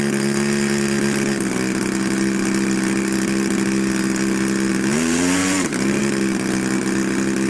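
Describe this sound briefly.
The 111cc two-stroke gasoline engine of a large-scale Extra 300L model airplane running on the ground while held in place.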